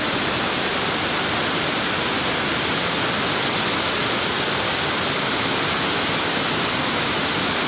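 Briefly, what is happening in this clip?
River water pouring over a low concrete weir: a steady, even rush of falling water.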